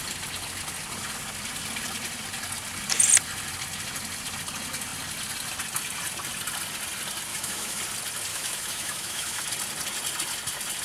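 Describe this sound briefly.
Steady rush of running water, with a few brief knocks.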